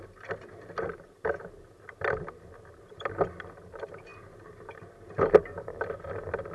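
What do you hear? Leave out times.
Manual wheelchair with a Freewheel front wheel rolling on asphalt, with wind on the microphone. A few sharp knocks come first.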